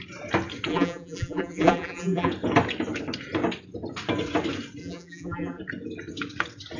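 A ladle stirring thin curry in a metal pot: wet sloshing with irregular scrapes and knocks of the ladle against the pot.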